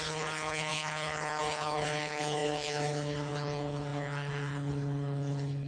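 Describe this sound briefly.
Propeller aircraft at an air show, a steady loud drone of engine and propeller with a strong low hum that holds its pitch.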